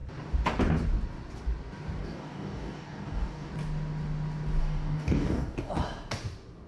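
Knocks and shuffling of a person moving about a room, ending in a heavy flop onto a leather couch with a thump and creaking rustle about five seconds in.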